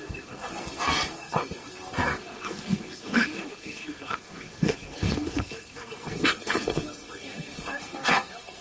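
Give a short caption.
A pit bull terrier scuffling and sniffing around a fabric pop-up play tunnel: scattered soft rustles and knocks.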